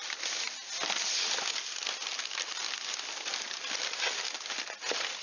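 Plastic bags and boxes being rummaged through in a dumpster: continuous crinkling and rustling with many small crackles and knocks.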